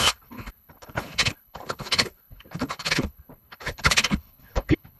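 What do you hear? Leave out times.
Cordless drill-driver driving screws to join cabinet face frames.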